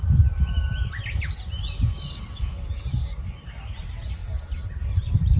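Wind rumbling on the microphone in gusts, with small birds chirping and calling several times above it.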